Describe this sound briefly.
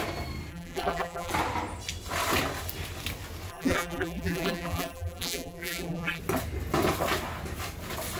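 Heavy fish knife chopping through a skipjack tuna on a wooden block: a series of sharp knocks and thuds at uneven intervals.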